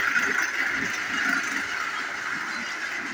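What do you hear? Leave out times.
Plarail EH500 battery-powered toy train running around plastic track.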